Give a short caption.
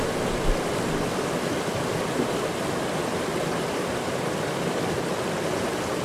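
Shallow mountain stream rushing over a rocky bed: a steady wash of water noise.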